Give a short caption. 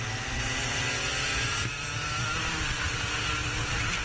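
Racing kart engine running hard on track, its pitch climbing and dropping again and again as it accelerates down the straights and slows for corners.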